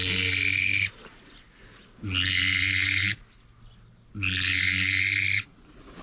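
A hunter's duck call blown in long, even notes, each about a second long, repeated about every two seconds.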